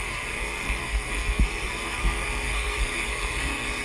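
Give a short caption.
Wind rushing over a camera on a parasail harness, with irregular low buffeting gusts and a steady hiss of the tow boat's run and wake beneath.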